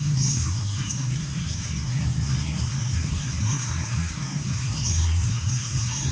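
Outdoor ambience: a steady low rumble with short, high bird chirps now and then, and a quick run of chirps near the end.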